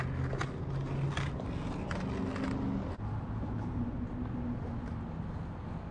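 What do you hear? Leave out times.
Skateboard wheels rolling over rough pavement.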